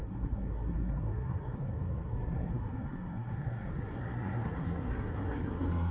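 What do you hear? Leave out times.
Steady engine and road rumble inside a moving heavy truck's cab on a highway.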